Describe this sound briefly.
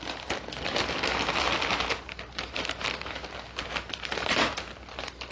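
Clear plastic bag crinkling and rustling as it is pulled off foam speaker isolation pads by hand.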